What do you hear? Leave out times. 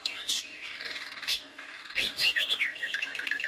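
Several forest birds singing and calling: busy chirps and trills.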